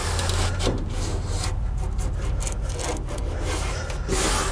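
Hands rubbing and pressing an adhesive-backed step tread cover down onto an RV entry step: a scratchy rubbing in short strokes, louder at the start and again near the end.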